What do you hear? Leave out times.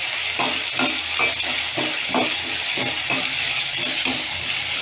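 Flat metal spatula scraping and clacking against a metal kadai in repeated irregular strokes as chopped onion, tomato, green chilli and green peas are stir-fried in oil, over a steady sizzle.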